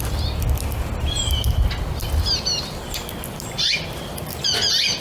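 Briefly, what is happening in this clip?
Backyard birds chirping and calling repeatedly, many short high chirps and trills.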